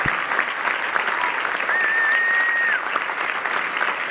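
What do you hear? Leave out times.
Audience applauding steadily, a long unbroken round of clapping.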